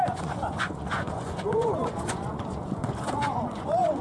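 Pickup basketball on an outdoor asphalt court: the ball bouncing and sneakers hitting the blacktop in scattered knocks, with short shouts from players.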